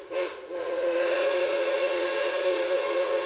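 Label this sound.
steam whistle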